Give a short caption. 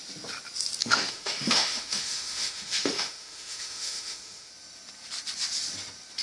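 Cardboard box rustling and scraping against a tiled floor as a cat moves about inside it, in several short bursts.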